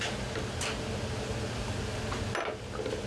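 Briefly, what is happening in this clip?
Udon-kitchen work sounds.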